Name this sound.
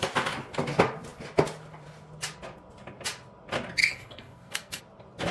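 air conditioner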